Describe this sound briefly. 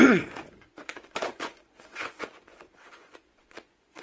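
Plastic DVD cases clicking and rustling as a case is handled and pushed back into a tightly packed shelf: a run of short, light clicks and scrapes.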